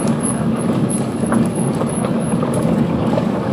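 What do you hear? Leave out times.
Car tyres rolling over a gravel road, a steady crunching rumble with scattered small clicks of stones, heard from inside the car.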